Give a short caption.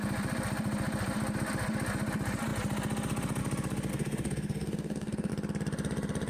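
Stage 3 Predator 212 single-cylinder engine on a Coleman CT100U minibike idling steadily with a loud, even, fast firing beat.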